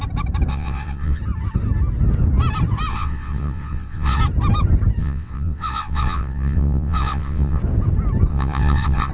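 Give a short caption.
Waterfowl calling.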